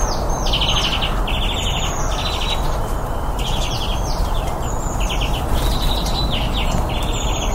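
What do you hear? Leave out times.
Small garden birds, blue tits among them, giving short high chirps and calls one after another without pause, over a steady low background rumble.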